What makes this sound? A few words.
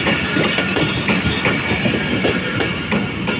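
train wheels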